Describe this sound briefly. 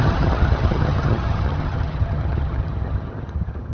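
Wind rushing over the microphone of a camera on a moving electric motorcycle.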